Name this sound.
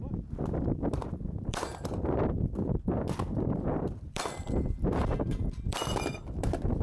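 pistol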